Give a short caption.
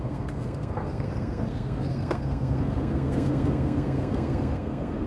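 City street traffic, a steady hum of vehicles.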